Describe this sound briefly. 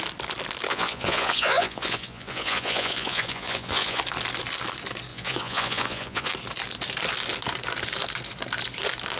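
Packaging crinkling and rustling as a boxed figure is unwrapped, with some tearing.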